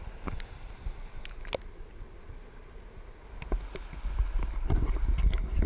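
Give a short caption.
Muffled sound of a camera submerged in its waterproof housing: scattered sharp clicks and knocks.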